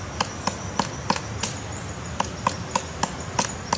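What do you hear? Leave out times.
Pileated woodpecker chiselling into a tree trunk.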